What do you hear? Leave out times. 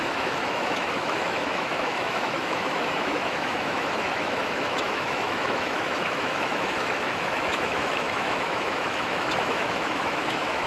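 Shallow rocky stream rushing over stones, a steady, unbroken rush of water.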